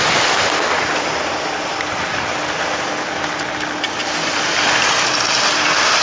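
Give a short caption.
Rushing hiss of skis sliding and scraping over packed snow, mixed with wind on the microphone.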